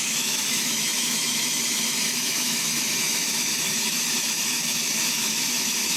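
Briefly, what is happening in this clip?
Steady hiss with a faint low hum underneath, unchanging and without any distinct events.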